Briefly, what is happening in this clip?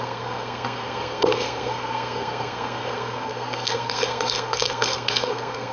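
Thick cake batter being scraped with a spatula out of a mixer bowl into a metal Bundt pan.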